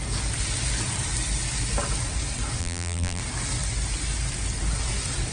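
Prawn masala sizzling in a wok as a wooden spatula stirs it: a steady frying hiss, with a light tap of the spatula about two seconds in.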